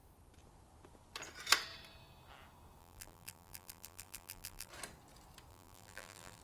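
A bicycle's rear freewheel ticking in a quick, even run as the bike rolls away. It comes after a single sharp metallic click with a brief ring about one and a half seconds in.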